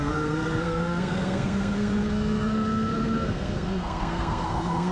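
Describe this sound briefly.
Racing kart's engine heard from onboard the kart, its pitch climbing as it accelerates and dropping away when it backs off, several times over.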